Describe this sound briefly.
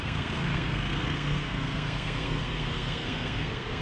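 Steady street traffic: motor-vehicle engines running at a low hum under a constant wash of road noise.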